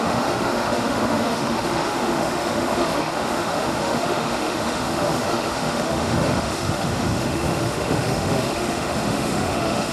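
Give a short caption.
Seaplane propeller engine running steadily on the water, a continuous drone with a faint high whine over it.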